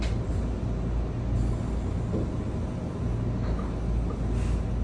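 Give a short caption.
Steady low rumble of background machinery or room noise, with a few faint short clicks scattered through it.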